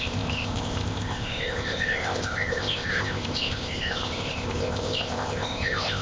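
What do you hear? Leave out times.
Felt-tip marker squeaking and scratching on paper as it colours in, in faint, irregular short strokes.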